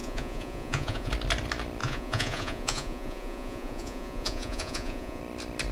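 Typing on a computer keyboard: irregular key clicks, some in quick runs, as a web address is typed, over a steady low hum.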